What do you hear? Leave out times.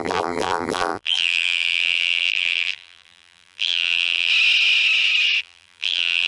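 A run of rapid pulsed animal calls.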